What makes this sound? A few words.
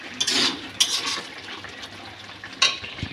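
stirring pot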